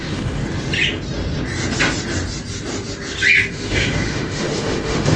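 Budgerigars giving a few short, sharp chirps, the loudest about three and a half seconds in, over a steady background hiss.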